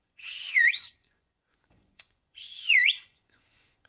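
Two loud no-finger whistles made with the tongue against the teeth, each under a second long. The pitch dips and then swoops sharply up, over a rush of breath.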